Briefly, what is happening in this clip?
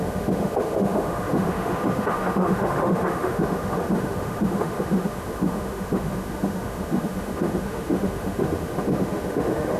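GWR Castle class four-cylinder 4-6-0 steam locomotive working tender-first, its exhaust beating in a rapid, even rhythm.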